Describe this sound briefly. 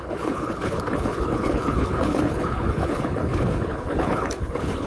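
Philodo two-wheel-drive fat-tire electric bike riding over rough desert ground.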